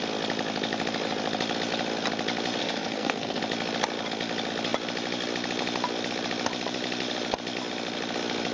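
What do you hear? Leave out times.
A handheld power tool's small engine running steadily at high speed with a broad rushing noise.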